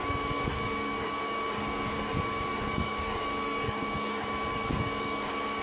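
A steady hum with a faint high whine running through it, and a few faint soft knocks scattered across it, the clearest about two and a half seconds in.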